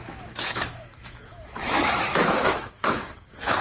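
Banana leaves and stalk pieces rustling as they are gathered up, with a few sharp chops of a bolo knife, about three in all.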